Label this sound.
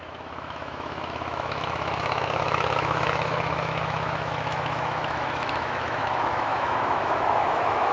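airplane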